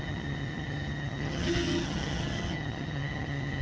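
Small quadcopter drone's electric motors and propellers spinning at idle with a steady whine while the drone sits on the floor. About halfway through, a brief throttle blip makes them louder and higher for about a second before they settle back.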